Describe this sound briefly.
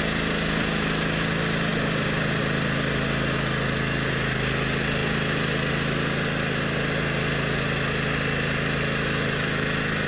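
Toro GrandStand Multiforce's engine running steadily at a constant speed, heard close up while the machine plows snow with its front blade.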